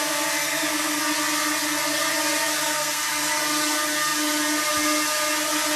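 DJI Mini 2 drone hovering, its propellers giving a steady whine with several overtones.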